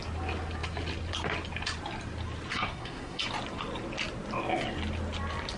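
Crispy fried chicken being bitten and chewed close to the microphone, the breading crackling in a series of sharp crunches.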